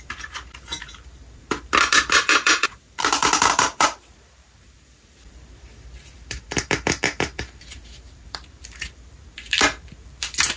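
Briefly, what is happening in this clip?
Close-miked crackling of slime and its ingredients being pressed and worked by hand: quick runs of small clicks and pops.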